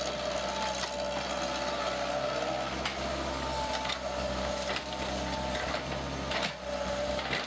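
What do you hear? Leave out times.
Mini excavator working: its engine runs steadily with a constant whine, while the bucket scrapes and knocks through mud and stones, giving irregular clunks and crunches.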